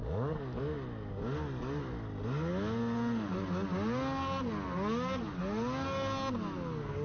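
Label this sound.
snowmobile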